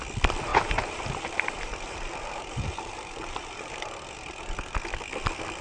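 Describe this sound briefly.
Gravel bike rolling over a loose, rocky dirt track: tyres crunching over stones, with scattered sharp clicks and knocks from stones and the bike rattling over the rough ground.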